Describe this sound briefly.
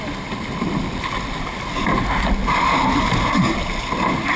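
Surf boat being rowed: water washing past the hull and oar blades pulling through the water, faint.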